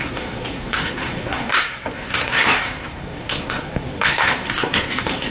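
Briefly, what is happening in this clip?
Hands handling a DDR4 laptop memory module (SO-DIMM) and fitting it toward its slot in the mini PC: a scatter of short, sharp plastic clicks and taps at irregular intervals.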